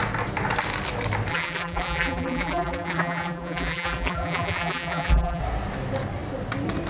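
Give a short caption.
Paper sachets of baking powder crinkling and being tapped as the powder is shaken out over a bowl of batter.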